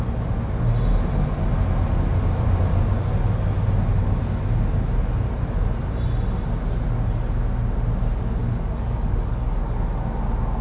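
Steady low rumble of background noise with no distinct events.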